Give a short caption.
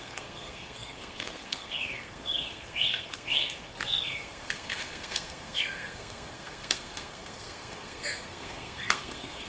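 A bird chirping in three short runs of high, sliding notes.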